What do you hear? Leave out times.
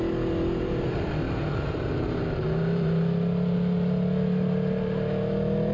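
Aprilia Tuono V4 Factory's V4 engine heard onboard, accelerating.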